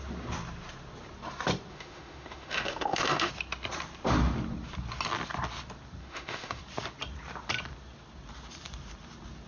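Hands rummaging through a zippered fabric pencil case: fabric rustling and small clicks and knocks of stationery, busiest from about two to four seconds in, then dying down to light paper sounds.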